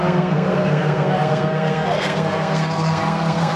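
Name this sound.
race car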